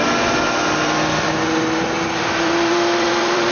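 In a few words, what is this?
car engine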